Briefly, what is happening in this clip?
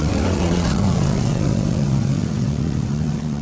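A motor vehicle's engine passing by.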